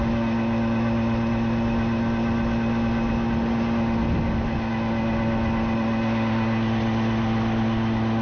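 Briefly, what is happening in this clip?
Tomos A3 moped's small 49 cc two-stroke engine running steadily under way.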